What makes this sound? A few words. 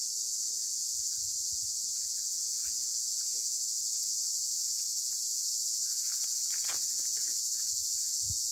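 cicada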